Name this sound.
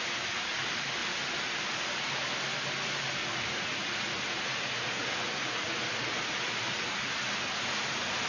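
noise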